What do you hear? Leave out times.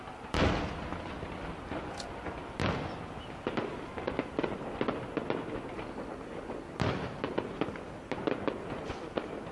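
Aerial firework shells bursting.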